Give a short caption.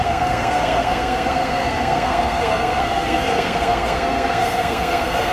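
An electric subway train running on the track, heard from inside the passenger car: a steady rumble of wheels and rails with a steady mid-pitched whine over it.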